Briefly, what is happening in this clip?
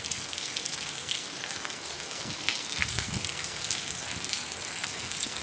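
Heavy rain pouring down steadily: an even hiss of rainfall with many small sharp drop hits through it.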